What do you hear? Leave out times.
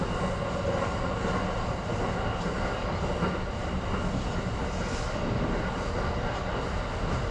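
JR Tokaido Line train heard from inside the passenger car while running at speed.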